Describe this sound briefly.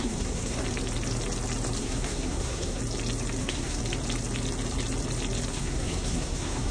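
Cheese-topped chicken bacon ranch casserole fresh from the oven, bubbling and sizzling faintly in its glass baking dish: a steady fine crackle over a low hum.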